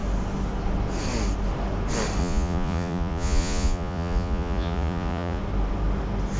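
A person snorting and sniffing through a finger-pushed-up 'piggy' nose: about five short breathy snorts, the longest about three seconds in, over a steady low hum.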